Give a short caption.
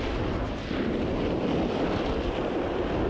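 Wind buffeting the microphone during a fast descent of a groomed ski slope, mixed with the scrape of edges carving the snow, swelling and easing with each turn.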